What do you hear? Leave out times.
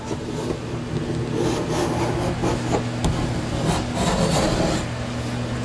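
Foil-faced sound-deadening sheet being rubbed and pressed by hand into the ribs of a van's sheet-metal panel: an irregular scratchy, crinkling rub with small clicks, over a steady low hum.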